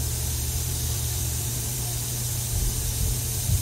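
A Beaker Creatures reactor pod fizzing in a bowl of water: a steady soft hiss of bubbles as the effervescent pod dissolves and breaks open to release the toy inside.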